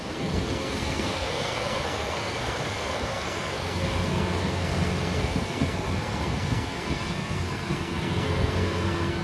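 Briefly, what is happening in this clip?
Diesel farm machinery working in a muddy rice field.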